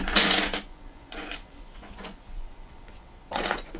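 Loose plastic LEGO Technic parts clattering and rustling as hands handle and sort pieces, in a few short bursts, the loudest about half a second in.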